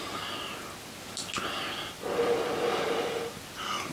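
A person eating a spoonful of food: soft mouth and breathing sounds, with two sharp clicks about one and a half seconds in and another click near the end.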